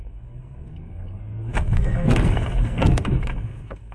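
Car crash heard from inside a car: the engine note rises as it accelerates, then about two seconds in comes a loud crash of several impacts lasting over a second before dying away.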